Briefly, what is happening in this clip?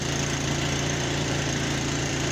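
Two-stage gas snow blower engine running steadily.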